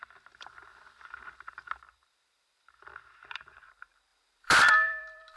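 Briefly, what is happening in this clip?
Five shotgun shots.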